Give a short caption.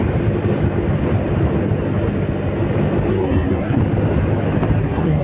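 Small motorcycle engine running under way, heard from the rider's seat.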